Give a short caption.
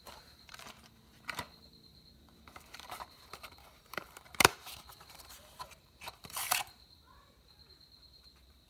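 Handling noise from the metal parts of a PA compression driver unit being worked on a wooden table: scattered clicks and knocks with some paper rustling.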